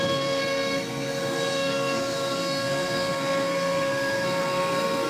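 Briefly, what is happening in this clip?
CNC router spindle running as the machine cuts kitchen cabinet components, with its dust extraction going: a steady whine made of several held tones.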